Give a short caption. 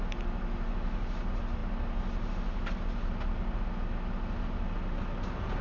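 Mercedes-Benz Citaro C2 city bus's diesel engine running steadily, with a few light clicks and rattles.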